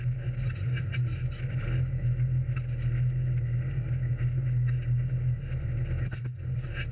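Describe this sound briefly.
An off-road vehicle's engine running steadily while driving.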